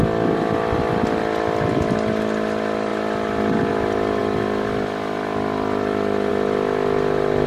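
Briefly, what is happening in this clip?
Federal Signal STL-10 three-phase single-tone chopper siren sounding its attack test signal: a loud, steady tone with small dips in level a few times.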